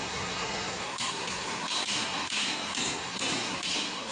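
Repeated sharp knocks, about two a second and somewhat uneven, starting about half a second in over a steady background noise.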